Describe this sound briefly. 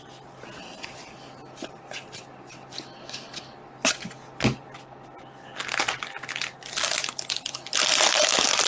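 Crinkly plastic trading-card pack wrapper being torn open and crumpled.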